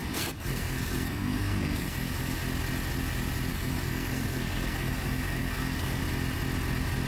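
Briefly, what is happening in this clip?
Pressure washer engine running steadily under the hiss of water spraying from the lance onto block paving.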